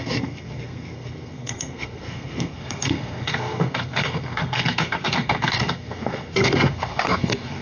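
Typing on a computer keyboard: a run of quick, light keystrokes, then a few louder knocks and clicks near the end.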